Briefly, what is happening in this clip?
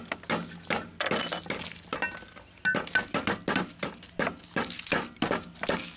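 Cleaver striking garlic cloves on a wooden chopping block, smashing them.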